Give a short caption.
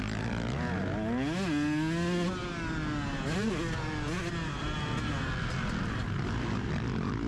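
Two-stroke motocross bike engine heard from the rider's helmet chin mount, racing hard with the throttle opened and closed over and over. Its pitch climbs and drops several times in a row as the rider accelerates, shifts and backs off into turns.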